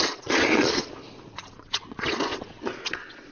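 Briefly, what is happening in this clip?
Two people eating wide flat noodles: slurping them up and chewing, in irregular bursts with a few longer slurps.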